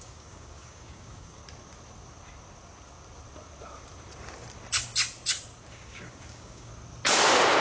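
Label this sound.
gunshot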